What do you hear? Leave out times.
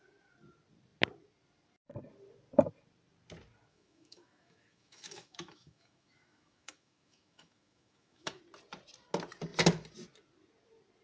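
Handling noise from a serial adapter, cables and a router's plastic case being moved about on a wooden desk: scattered clicks, taps and knocks.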